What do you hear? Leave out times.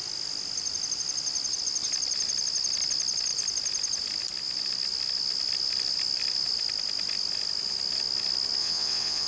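Insects trilling: a steady high-pitched shrill.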